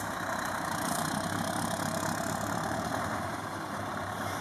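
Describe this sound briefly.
Scania R500's V8 diesel engine running steadily at low speed as the truck manoeuvres, a deep continuous engine note.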